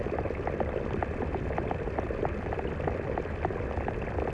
SBG, Gorg Negre - Torrent del Infern (hidro3)
Exploración con hidrófonos del torrente y la cascada.
Sobremunt, Spain, 20 July 2011, ~15:00